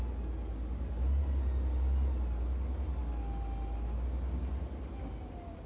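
Daewoo excavator's diesel engine running with a deep, steady rumble that grows louder for about a second near the start as the machine works. A faint whine wavers in pitch over the rumble as the boom swings and lowers the bucket.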